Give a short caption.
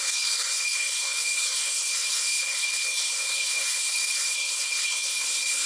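HTM1325 CNC router spindle carving a 3D relief into an MDF panel: a steady high-pitched whine over the hiss of the bit cutting the board.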